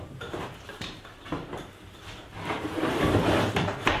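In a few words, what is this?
power drill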